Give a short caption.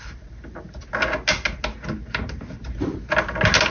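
Irregular small clicks, taps and knocks of a braided supply hose and its fitting being handled and connected to the back of a plastic bidet attachment.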